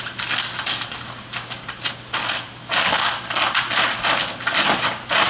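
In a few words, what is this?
plastic bag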